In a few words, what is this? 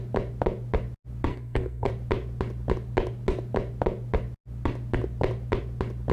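sound effect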